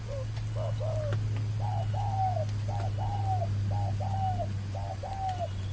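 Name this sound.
dove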